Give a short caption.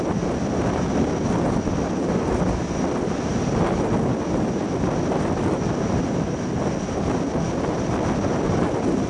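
Water-jet fast supply vessel running at speed: a steady rush of jet wash and wake over the drone of its four MTU 16V4000 diesel engines, with wind on the microphone.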